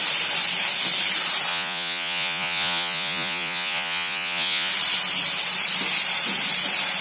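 Green chickpea leaves and onions sizzling in hot oil in an aluminium pot as they are stirred with a wooden spatula: a steady hiss.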